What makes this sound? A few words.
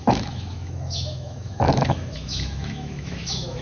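bird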